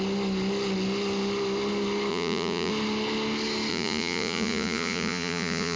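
Diesel pickup truck engine running flat out at a steady, high pitch while pulling a weight sled down a dirt pull track. A brighter high hiss joins about three and a half seconds in.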